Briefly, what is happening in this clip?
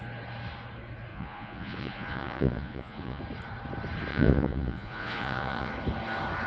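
Aircraft engines passing overhead.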